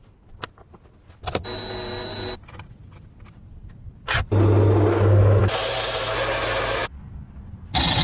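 Workshop sounds in quick succession: a few light clicks, a short steady whirring run of under a second, a louder noisy run with a low hum lasting about two and a half seconds, and near the end a hacksaw starting to cut metal held in a vise.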